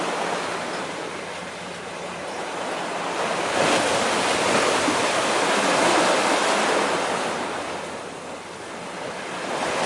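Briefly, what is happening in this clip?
Waves washing against the shore.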